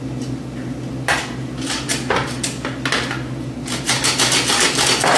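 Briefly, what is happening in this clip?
Metal flour sifter being worked by hand over a plastic mixing bowl while sifting flour. After a short quiet start there is a knock.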